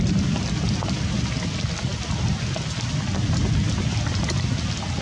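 Steady rain hiss with a low rumble that is strongest at the start and eases off within the first second, and a few faint ticks.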